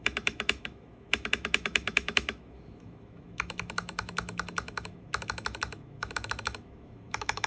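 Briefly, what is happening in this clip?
Typing on a 1st Player Uni-Q mechanical keyboard fitted with Akko CS Lavender Purple V2 tactile switches lubed with Krytox 205g0, with foam dampeners and a tape mod.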